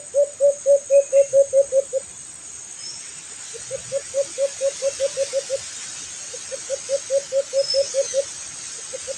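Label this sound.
dove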